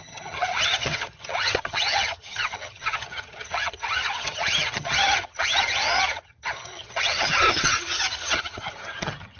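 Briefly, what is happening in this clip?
Electric motor and gears of a radio-controlled off-road truck whining in a high squeal that rises and falls in pitch as it is driven.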